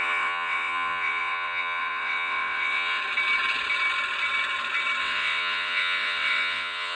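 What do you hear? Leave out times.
Diesel switcher engine sound from an ESU LokSound decoder, played through the small onboard speaker of an HO scale model locomotive as it runs along the track. Steady running with a light rattle.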